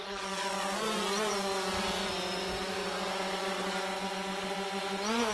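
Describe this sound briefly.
White quadcopter drone's propellers spinning with a steady buzzing whine.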